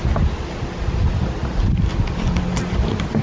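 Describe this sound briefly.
Wind buffeting the microphone in uneven low gusts, with scattered faint clicks and scrapes of a small knife cutting the gut cavity out of a whiting fillet on a cutting board.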